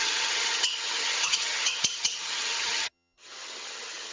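Pork pieces, onion, celery and bell pepper sizzling in an aluminium pressure-cooker pot as they cook down, with a utensil stirring and clicking against the pot several times. The sound cuts out briefly about three seconds in, then the sizzling goes on more quietly.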